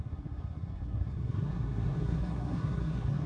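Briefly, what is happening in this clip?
Steady low rumble of a moving vehicle and street traffic, heard from on board.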